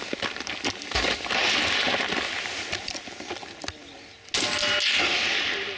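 Scuffling and rattling of gear as a shooter gets down into a kneeling position. This is followed by a single rifle shot from an AR-style rifle about two-thirds of the way in, with a short ring after it. A second sharp crack comes near the end.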